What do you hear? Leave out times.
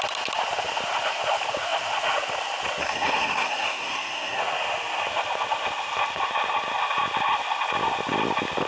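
Wind rustling through the dry yellow leaves of autumn trees, a steady hiss with four brief sharp crackles spread through it.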